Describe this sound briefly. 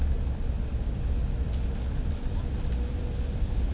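Steady low rumble of an Embraer E-190 airliner's cabin on approach, from its engines and airflow, with a faint steady hum over it.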